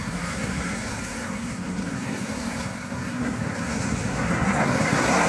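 Engine of a Nissan Patrol 4WD working up a rutted, muddy off-road climb, getting louder in the last couple of seconds as it comes closer under load.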